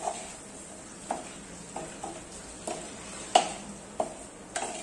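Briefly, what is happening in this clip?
Wooden spatula stirring and tossing boiled rice-ball pieces through spiced oil in an aluminium kadai.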